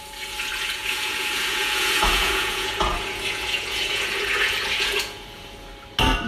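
Seafood stock poured from a saucepan into a stainless steel pot of toasted rice, a steady splashing pour lasting about five seconds, with a couple of light knocks partway through.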